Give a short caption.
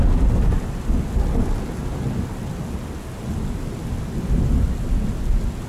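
Steady rain falling with rolls of thunder.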